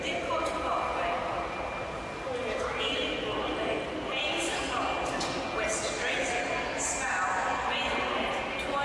Paddington train station ambience
Ambient noise from Paddington train station, London. Featuring safety announcement, mask mandate announcement and train announcement. Recorded on iPhone 8. Edited with Audacity and ProTools
crowd, station, paddington, London, ambience, announcement, train, field-recording